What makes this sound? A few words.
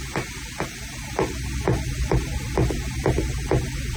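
dotting tool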